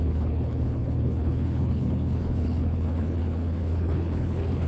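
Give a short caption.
Diesel railcar's engine running with a loud, steady low drone, heard from inside the passenger cabin while the train is under way.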